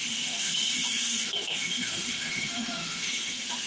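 Stir-fry of bok choy and shrimp sizzling and bubbling in a hot wok, with liquid boiling off in steam. A steel ladle clinks against the wok a couple of times about one and a half seconds in and once more near the end.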